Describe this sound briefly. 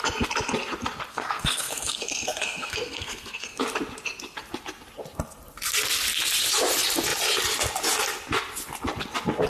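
Close-miked eating of crispy fried chicken: crunching through the fried coating, with wet chewing and lip smacking.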